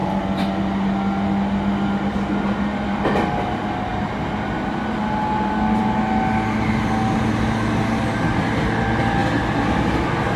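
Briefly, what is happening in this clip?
Interior running sound of a JR East E231 series 0 subset commuter train, with its Mitsubishi IGBT VVVF inverter and traction motors giving steady tones that change pitch in steps over a continuous wheel-on-rail rumble.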